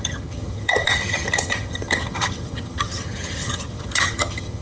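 A stacked set of plastic macro extension tubes handled and turned in the hands, giving sharp clicks and knocks: a pair about a second in, a few lighter ones after, and the loudest just after four seconds.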